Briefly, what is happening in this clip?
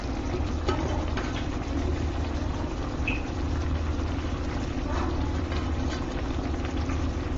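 Vada curry simmering gently in a pan, a soft steady bubbling over a constant low hum, with a few faint soft clicks.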